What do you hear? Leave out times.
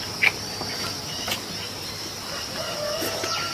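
Steady high-pitched chirring of insects, with a few light clicks of chopsticks against porcelain bowls as people eat.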